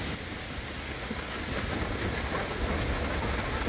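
A forest stream running over rocks: a steady hiss of flowing water.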